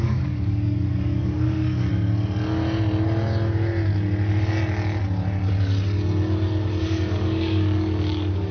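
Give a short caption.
Lifted mud-bog truck engines revving as they drive through a mud pit, the pitch rising and falling again and again over a steady low rumble.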